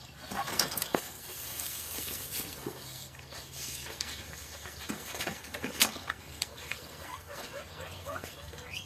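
Guinea pigs moving about in loose hay and wood-shaving bedding: soft rustling with scattered light clicks.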